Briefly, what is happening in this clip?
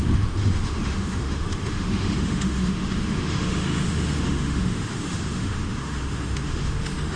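IvecoBus Urbanway 12 Hybrid city bus running with a steady low rumble and faint whines that slowly rise and fall in pitch.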